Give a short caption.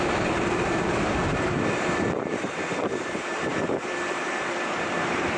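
Jet engines of a Boeing 787 Dreamliner at the runway: a steady rushing engine sound with a constant hum underneath.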